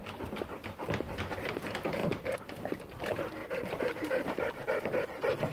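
A dog panting, the breaths coming in a quick even rhythm that grows steadier about halfway through, with footsteps tapping on the wooden dock boards.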